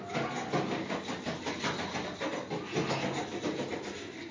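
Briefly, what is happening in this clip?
Close, irregular rubbing and scraping noises right at the phone's microphone, typical of the phone being handled and brushing against clothing.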